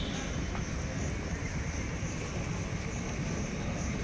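Steady outdoor background noise: a low rumble with a thin, steady high hiss above it and a few faint ticks.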